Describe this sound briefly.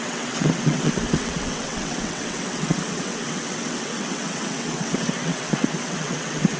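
Steady hiss and faint hum of running equipment, with a few soft knocks and taps.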